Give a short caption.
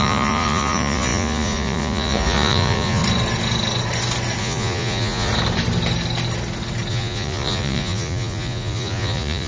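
1 HP Century repulsion-start induction-run electric motor running with a loose rattle from its ring oilers, which rattle because the oil baths are not filled.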